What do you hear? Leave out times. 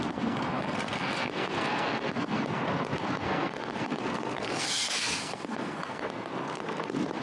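Fireworks going off all around: a dense, continuous crackle of overlapping bangs and pops from aerial rockets and firecrackers.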